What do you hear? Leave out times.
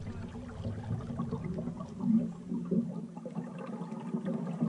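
Paddle strokes and water splashing and lapping along a wooden canoe's hull as it is paddled, uneven.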